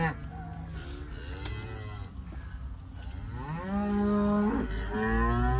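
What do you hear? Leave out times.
Beef cattle mooing: several calls one after another, the last two longer and louder than the first.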